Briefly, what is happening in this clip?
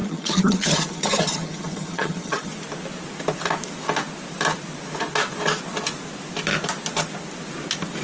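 Scattered clicks, taps and clinks of a plastic and aluminium LED batten light being taken apart by hand.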